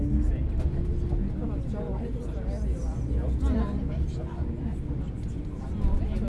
Bus nach Leuk im Wallis
Busgeräusche nach Leuk für Umsteigen in Zug
Inden, Schweiz, 9 July 2011